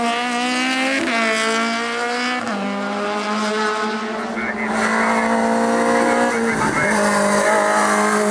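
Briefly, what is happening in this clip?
Citroën Saxo race car's engine revving hard uphill. Its pitch climbs and drops back sharply again and again as it changes gear and brakes for the bends.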